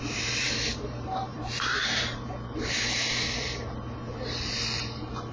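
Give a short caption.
A man's breathy mouth noises: a string of about seven short, unvoiced puffs and hisses of air, made while he signs.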